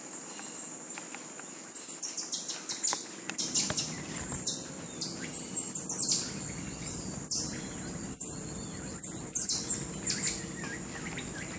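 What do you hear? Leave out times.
Sharp, high-pitched animal chirps in rainforest canopy.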